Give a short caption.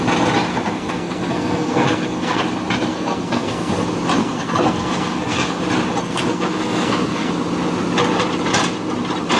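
Diesel engines of two JCB backhoe loaders, one a 3DX, running steadily under load, with many irregular knocks and clanks of concrete and stone striking the buckets.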